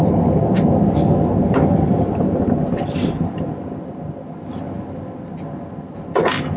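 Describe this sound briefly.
Scattered light clicks and taps of chain-nose pliers and small silver bezel rings being handled on a workbench, over a steady background hum.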